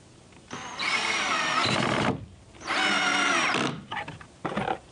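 Cordless DeWalt drill driving a 1¼-inch coarse-thread pocket-hole screw into wood, running in two steady whining spells of about a second and a half and a second. A few light knocks follow near the end.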